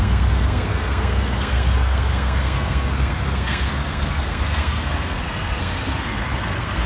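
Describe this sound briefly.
City street traffic: a steady low rumble of passing vehicles.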